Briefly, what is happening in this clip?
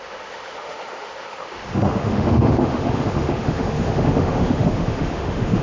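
Recorded rain and thunder, laid under an intro: a steady rain hiss.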